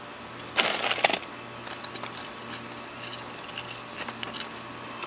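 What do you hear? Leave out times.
Frost and ice inside a freezer being scraped and handled.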